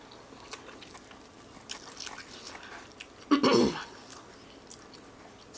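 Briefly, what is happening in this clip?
Close-miked biting and chewing of sauce-coated corn kernels off the cob: scattered sharp snaps of kernels bursting between the teeth, with wet mouth sounds.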